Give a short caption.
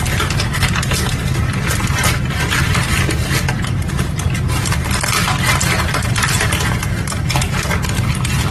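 Pre-creased sheet of brown origami paper crackling and crinkling as it is folded and pinched into shape by hand, in small irregular crackles, over a low steady hum.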